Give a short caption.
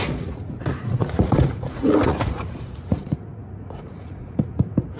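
Unboxing handling noises.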